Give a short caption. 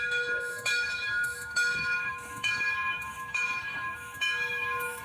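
Frisco 1630, a 2-10-0 steam locomotive, moving slowly past with its bell ringing in a steady rhythm over a hiss of steam.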